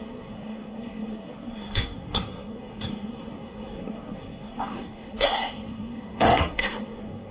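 A stainless steel mixing bowl and spatula clank and scrape against the rim of a compressor ice cream machine as the chocolate ice cream base is poured and scraped in, and the machine's lid clinks into place near the end. A steady low hum from the machine runs underneath.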